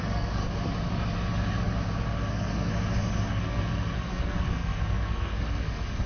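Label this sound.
truck engine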